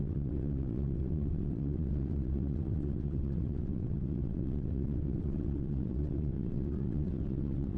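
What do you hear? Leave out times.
Cabin noise of an ANA Boeing 787 with Rolls-Royce Trent 1000 engines at takeoff power during the night takeoff run and climb-out. A steady, loud, deep rumble of engines and rushing air heard inside the cabin.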